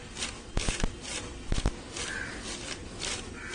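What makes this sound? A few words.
microtome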